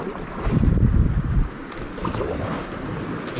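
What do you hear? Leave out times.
Kayak paddle strokes splashing and river water moving around the hull.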